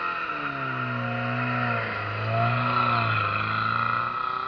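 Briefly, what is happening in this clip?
Vintage rally car driving a gravel stage, approaching and passing close by at speed.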